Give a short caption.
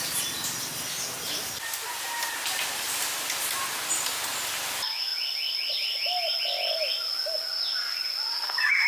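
Outdoor ambience with birds chirping: scattered short, high chirps.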